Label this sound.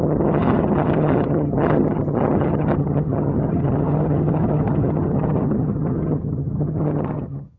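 wind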